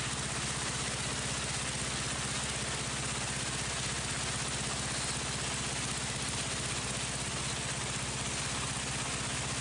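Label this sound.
boat engine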